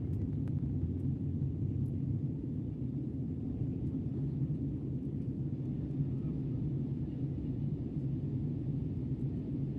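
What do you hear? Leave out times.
Steady low drone of a jet airliner's engines and rushing air, heard from inside the passenger cabin.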